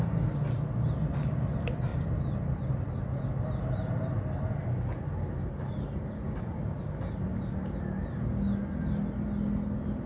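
Outdoor ambience: a steady low rumble, with short high chirps repeating about three times a second through much of it and a single click about one and a half seconds in.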